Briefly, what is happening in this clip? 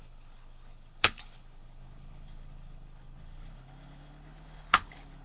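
Car tyre rolling over and crushing plastic egg cartons, a long run of crackling and crunching over a low steady hum.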